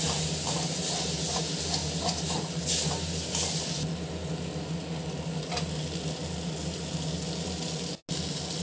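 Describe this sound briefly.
Fish head pieces and rice frying in hot oil in a wok, sizzling steadily, while a metal spatula stirs and scrapes against the pan.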